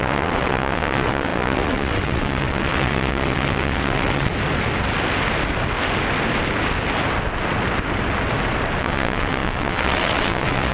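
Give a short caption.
Steady, loud wind rushing over a wrist-mounted camera's microphone during a tandem parachute descent under an open canopy.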